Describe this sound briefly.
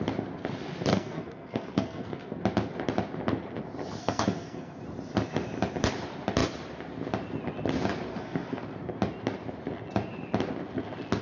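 New Year's Eve fireworks going off in large numbers near and far: a continuous rumble of distant bangs and crackle, broken by many sharper, louder bangs. Faint whistles of rising rockets can be heard now and then.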